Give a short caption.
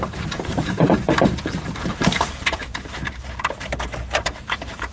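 Loose metal bolts clinking and rattling as they are handled and threaded by hand into a new front engine mount: an irregular scatter of light metallic clicks.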